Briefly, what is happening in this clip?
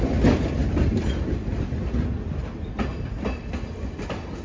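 Diesel locomotive hauling passenger cars approaches and passes.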